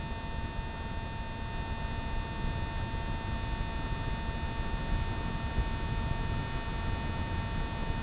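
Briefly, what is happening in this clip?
Zagi v4 RC flying wing's motor and propeller heard from the onboard camera in flight: a steady, unbroken whine over a low rush of wind.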